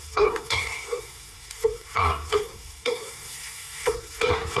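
Wooden spatula stirring fried rice in a nonstick pan, with a series of sharp knocks and scrapes against the pan, each ringing briefly. A faint sizzle runs underneath, the heat turned down to low.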